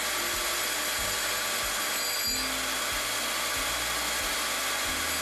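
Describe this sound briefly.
Grinding wheel running against the tip of a single-flute 82-degree countersink as it is reground, a steady grinding sound with several high ringing tones held over it.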